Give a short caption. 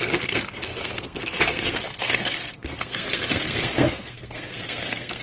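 Tissue paper crinkling and rustling as it is unfolded and pulled back inside a shoebox.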